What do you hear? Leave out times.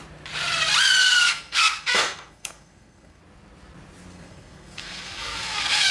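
DeWalt DCF787 cordless impact driver driving screws into plywood.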